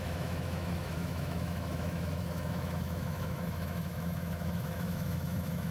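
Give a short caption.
Kubota DC-105X rice combine harvester working under load, cutting and threshing as it drives: its diesel engine and machinery give a steady low drone.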